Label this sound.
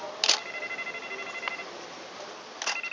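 electronic trill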